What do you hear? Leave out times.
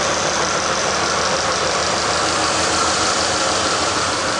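Diesel locomotive engine running steadily with a hiss on top, slowly getting quieter.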